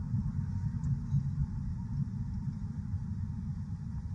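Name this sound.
truck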